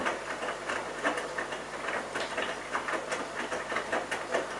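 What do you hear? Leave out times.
Bosch Logixx washing machine's drum turning during the wash: wet laundry tumbling, with a dense, irregular patter of small clicks and swishes.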